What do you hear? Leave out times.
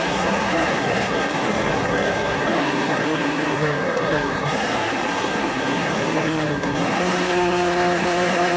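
Motorcycle engine running at cruising speed with wind rush over it. The engine note holds steady.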